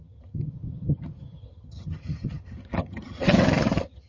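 Power drill's driver bit spinning and chattering in a deck screw head clogged with soil, twice in brief bursts: the bit slipping because it cannot grip the screw's slots. Softer low knocks of the bit against the wood come between the bursts.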